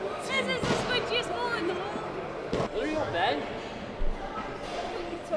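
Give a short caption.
Indistinct voices echoing in a large gym hall.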